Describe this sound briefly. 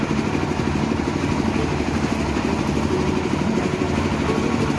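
Engine of a concrete mixer with lift hoist running steadily, with a fast, even pulse.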